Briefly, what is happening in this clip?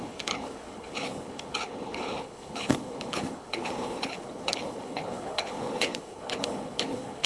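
A 2.6 mm stick-welding electrode scratched and tapped against 3 mm steel plate, making a run of faint, irregular clicks and scrapes. With only a single 12 V battery behind it, the rod cannot strike an arc.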